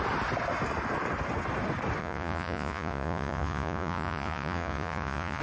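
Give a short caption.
Wind buffeting the phone's microphone, over the steady noise of car and bus traffic driving past on the bridge roadway.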